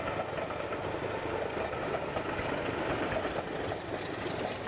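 BR Class 25 diesel locomotive passing, its six-cylinder Sulzer diesel engine running steadily over the noise of coach wheels on the rails.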